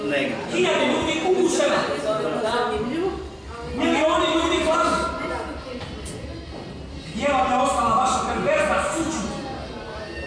an insert from the acoustic playing (june 2011) with a croatian avangarde text from the early 30-ties( futurism, dada); context: an exibition of anti-regime artists on former tito's boat galeb; loudspeakers at the bottom of the engine room, listeners standing on (or crossing)a bridge high above
Rijeka, Croatia